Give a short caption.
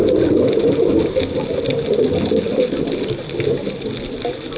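Underwater, a scuba diver's exhaled breath bubbling out of the regulator.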